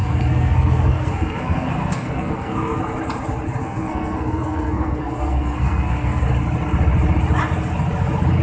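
Hino AK8 bus's diesel engine running, a low drone that swells louder for a few seconds and eases off again.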